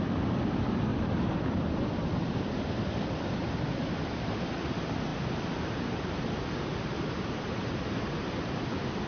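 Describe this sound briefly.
Waterfall: a loud, steady rush of falling water. Its tone shifts abruptly a few times.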